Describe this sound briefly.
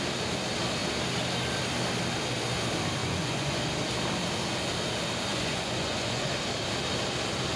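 Steady, loud rushing noise with a low hum underneath, unchanging throughout.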